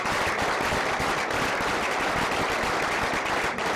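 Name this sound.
applause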